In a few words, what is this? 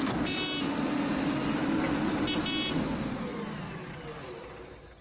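backhoe loader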